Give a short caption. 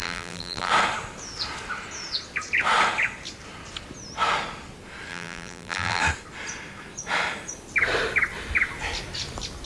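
Small birds chirping in short, scattered calls.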